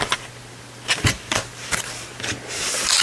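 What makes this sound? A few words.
card pack wrapper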